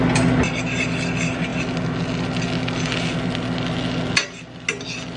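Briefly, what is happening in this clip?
Butter and cheese sizzling gently in a stainless steel skillet while a spoon stirs and scrapes the pan.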